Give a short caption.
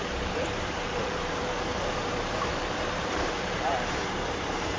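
Steady low rumble of vehicles idling.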